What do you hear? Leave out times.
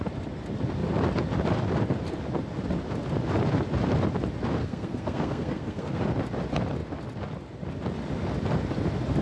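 Wind buffeting the microphone of a camera on a moving vehicle: a loud, gusty rumble that keeps swelling and dipping, with road and vehicle noise underneath.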